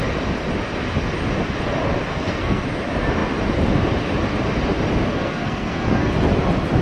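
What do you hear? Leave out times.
Airliner engine noise.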